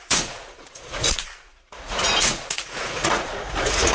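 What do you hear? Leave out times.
Semi-automatic AR-15 rifle fire from more than one shooter on a firing line.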